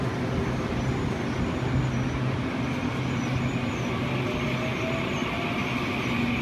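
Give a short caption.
Taiwan Railways EMU500 electric commuter train at the platform, running with a steady electrical hum, as it gets under way.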